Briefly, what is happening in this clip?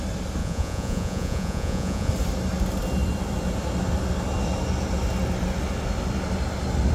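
Bombardier CRJ900 regional jet's rear-mounted turbofans running at taxi power close by: a steady whine over a low rumble.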